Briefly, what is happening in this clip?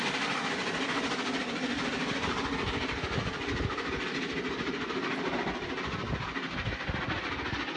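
LMS Royal Scot class 46100, a three-cylinder 4-6-0 steam locomotive, running with its train.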